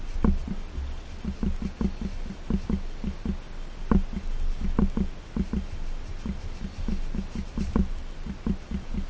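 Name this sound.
scrubbing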